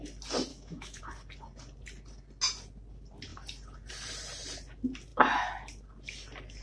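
Close-up eating sounds: wet chewing, lip smacks and mouth clicks, with squishing as rice and dal are mixed by hand, and a longer rustling hiss about four seconds in.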